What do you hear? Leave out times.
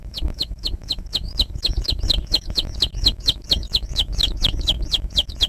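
Booted eagle chick begging while being fed.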